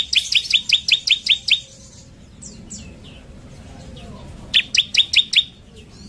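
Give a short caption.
Bar-winged prinia (ciblek) singing.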